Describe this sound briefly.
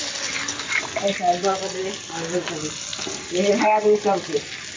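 Chopped onion sizzling in hot oil on a large iron tawa, the hiss starting suddenly as the onion goes in and going on steadily while it is stirred.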